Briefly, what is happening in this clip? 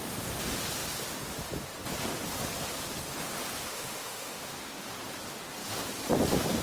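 Storm waves on Lake Superior crashing against and washing over a sandstone rock shoreline: a continuous rush of surf and spray.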